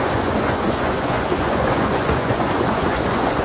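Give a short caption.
Forest river rushing.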